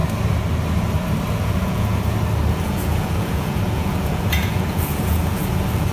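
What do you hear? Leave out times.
Barley water at a rolling boil in a stainless steel pot on an electric hob.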